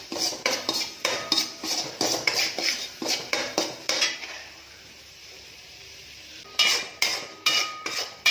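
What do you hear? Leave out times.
A metal spoon scraping and clanking against a metal wok in quick strokes as onions and vegetables are stir-fried in oil, with stretches of steady sizzling in between.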